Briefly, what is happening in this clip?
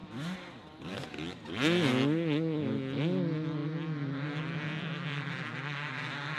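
Several two-stroke motocross bikes racing, their engines revving up and down as they go round the track, overlapping one another.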